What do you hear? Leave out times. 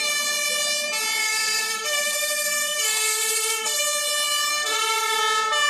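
Fire engine siren sounding loudly.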